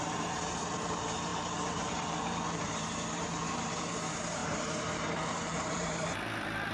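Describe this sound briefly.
Heavy vehicle diesel engines running steadily.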